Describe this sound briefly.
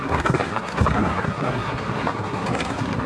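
Onewheel GT rolling over dirt and loose gravel, picked up by a microphone mounted inside the board's rail: a steady rushing of the tire on the ground with scattered crackles and small knocks from gravel.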